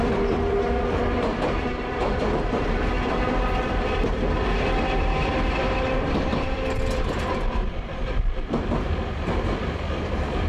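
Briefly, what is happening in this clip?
Hankai Tramway Mo 161-class tram's nose-suspended (tsurikake) traction motors whining and rising slightly in pitch as it picks up speed.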